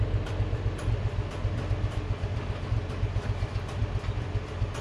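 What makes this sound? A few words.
travelift engine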